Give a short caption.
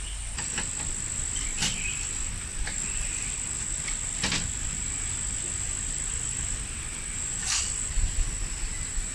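Split-bamboo strips and stakes knocking and clacking now and then, about half a dozen sharp knocks, as a bamboo garden fence is woven and tied. Behind them, a steady high-pitched insect trill.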